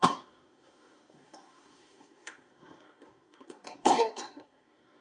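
Young child coughing at the taste of a lawn-clippings-flavoured Bean Boozled jelly bean: one cough just after the start and a burst of coughs about three and a half seconds in, with softer sounds between.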